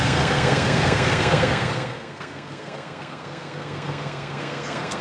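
An engine's steady low rumble with heavy outdoor noise over it, cut off sharply about two seconds in. A quieter steady low hum follows.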